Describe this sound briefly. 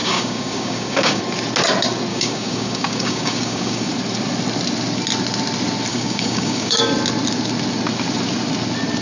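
Diced chicken and onions frying in a hot wok, sizzling steadily.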